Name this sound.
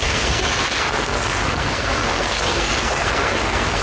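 waves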